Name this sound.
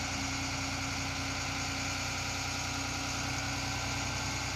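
truck crane engine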